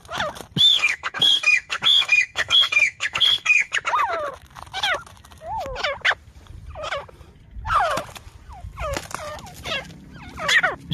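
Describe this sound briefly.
Grey francolins calling.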